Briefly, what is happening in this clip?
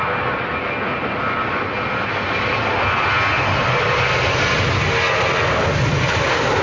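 Loganair ATR twin-turboprop climbing out after takeoff: steady propeller drone that grows louder and sweeps in pitch as it passes overhead.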